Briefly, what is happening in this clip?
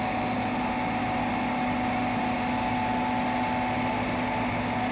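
John Deere 2256 combine harvester running steadily while harvesting soybeans, its engine and threshing machinery giving a continuous drone.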